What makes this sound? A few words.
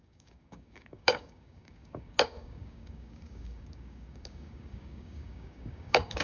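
splitting wedge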